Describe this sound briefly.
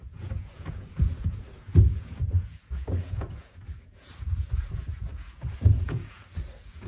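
A wet cloth rubbed back and forth in uneven strokes over a white wardrobe shelf.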